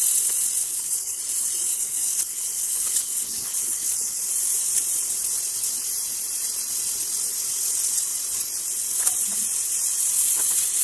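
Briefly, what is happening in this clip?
Gas welding torch flame hissing steadily as it melts aluminium filler rod into a motorcycle engine crankcase.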